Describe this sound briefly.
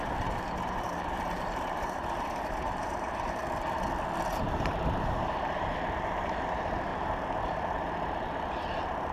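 Road traffic passing close to a moving bicycle: motor vehicles, among them a minibus and a bus, go by in swells of engine and tyre noise.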